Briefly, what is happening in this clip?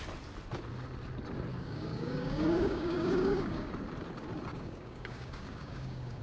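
Electric motor of a Kawasaki KX 85 converted with a Wired Off-road GK-85 kit, whining as the bike is ridden.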